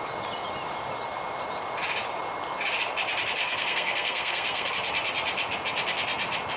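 Eurasian magpie chattering, as magpies mob a hooded crow: a short call about two seconds in, then a rapid, even rattle of about eight notes a second lasting about four seconds.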